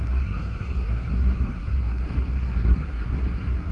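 Wind rushing over the microphone of a moving motorcycle, a steady low rumble with the bike's engine and road noise underneath.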